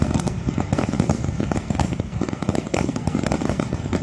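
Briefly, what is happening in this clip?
Aerial firework shells bursting in rapid, almost unbroken succession, many reports overlapping into a continuous barrage of booms and bangs.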